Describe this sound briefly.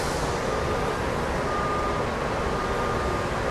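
Steady machinery noise of a cardboard-sheet cutting and strapping line: a continuous low rumble with a faint even hum, and a few short faint hisses.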